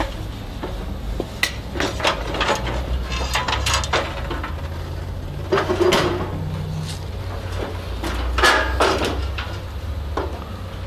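Irregular knocks and clinks of metal greenhouse frame parts being handled during assembly of a roof window, with the loudest knocks about halfway through and again about three quarters of the way in. A steady low rumble runs underneath.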